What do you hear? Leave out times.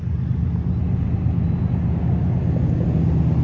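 Diesel locomotive BNSF 4246 approaching at the head of a freight train.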